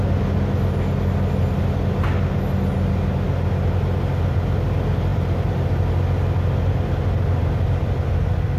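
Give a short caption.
Steady low engine rumble, heard from inside a semi truck's cab.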